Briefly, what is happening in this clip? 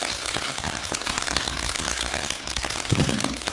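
Consumer crackling firework fountain going off: a dense, rapid stream of crackling pops from the stars it throws out.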